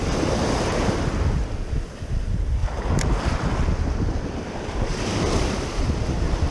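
Ocean surf breaking and washing up the beach in repeated swells, with strong wind buffeting the microphone. There is a brief click a little over two and a half seconds in.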